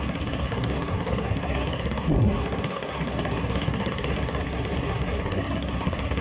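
Tractor diesel engine running steadily, with one short, dull thump about two seconds in.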